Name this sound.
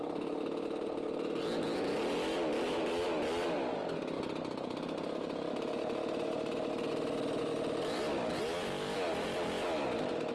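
chainsaw engine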